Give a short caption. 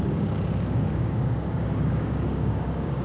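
Motorcycle engine running at low road speed in slow traffic, with a steady low rumble.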